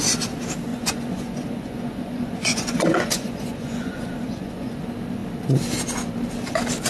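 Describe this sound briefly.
Trading cards being handled: faint irregular swishes and light ticks as cards slide against each other and are flicked and laid on a table.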